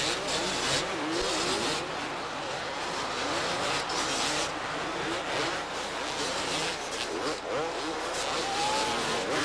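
Several two-stroke motocross bikes racing at once, their engines revving up and down over one another in overlapping whines.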